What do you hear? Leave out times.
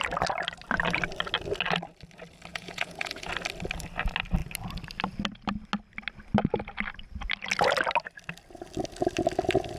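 Seawater splashing and sloshing around a camera held at the surface.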